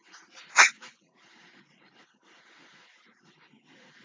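A woman's short stifled giggle, one brief burst about a second in, followed by only faint background sound.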